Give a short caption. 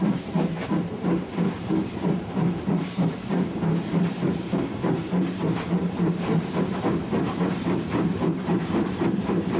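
Steam locomotive hauling a train.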